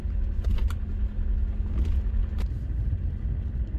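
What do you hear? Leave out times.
Road noise heard inside a moving car: a steady low rumble with scattered small clicks and rattles.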